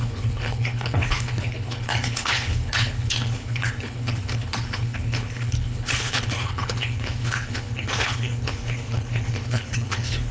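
A person chewing a mouthful of raw fish and vegetables close to the microphone: irregular wet clicks and smacks, with a steady low hum underneath.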